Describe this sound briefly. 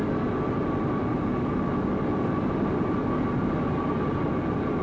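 Steady, unchanging drone of heavy shop machinery, with two constant hums over a dense rumble.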